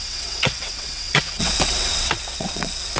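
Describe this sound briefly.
Bamboo pole jabbed again and again into packed earth to dig a pit.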